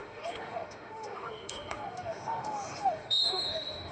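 A referee's whistle blows once near the end, a steady shrill tone and the loudest sound here, starting a wrestling bout. Around it, wrestling shoes chirp and squeak on the mats, with distant voices in a large hall.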